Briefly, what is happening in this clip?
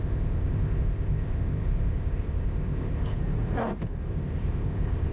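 Car driving along, a steady rumble of engine and road noise.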